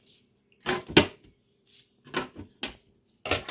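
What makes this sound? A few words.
plastic cups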